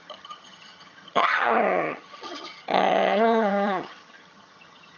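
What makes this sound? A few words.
dog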